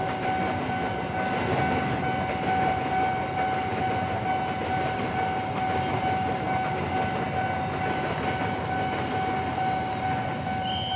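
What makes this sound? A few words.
train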